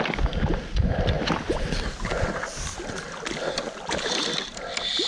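Shallow stream water splashing and gurgling over stones, with scattered light clicks and knocks throughout.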